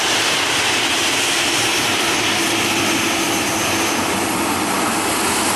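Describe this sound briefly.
Boeing 737 airliner taxiing past, its two CFM56 turbofans running at low taxi thrust: a steady jet whine over a rumble, the whine shifting in pitch as the aircraft passes and turns away.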